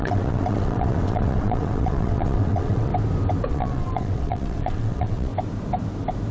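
Car's turn-signal indicator ticking steadily, about three clicks a second, over the low drone of engine and road noise in the cabin, signalling a right turn through a roundabout.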